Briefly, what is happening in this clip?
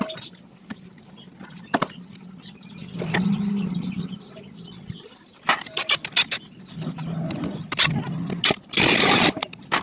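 Scattered metallic clicks and clinks of hand tools and engine parts as the flywheel rotor is fitted back onto the crankshaft of a Honda Astrea Grand motorcycle engine.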